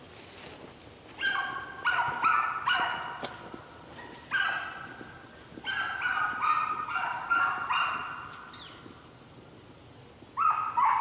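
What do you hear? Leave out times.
A pack of deer hounds barking and baying in four bursts of rapid, overlapping calls with short pauses between. The last burst is the longest.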